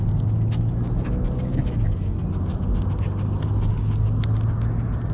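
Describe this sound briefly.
A corgi panting close to a GoPro on its collar, with a heavy low rumble and frequent sharp clicks from the collar-mounted camera being jostled.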